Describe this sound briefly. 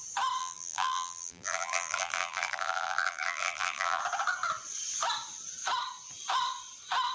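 White-breasted waterhen calling, played as a lure call.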